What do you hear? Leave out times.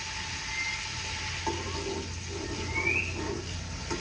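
Finely chopped onion sizzling as it fries in hot ghee in a steel pot, stirred with a steel ladle that knocks and scrapes against the pot a few times.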